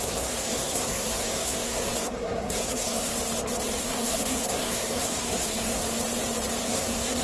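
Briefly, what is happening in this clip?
Compressed-air spray gun hissing steadily as it sprays a finish onto wood, over a steady hum. The hiss cuts off briefly a few times.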